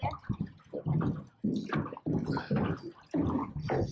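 Water sloshing and slapping against the hull of a small boat in short, irregular splashes.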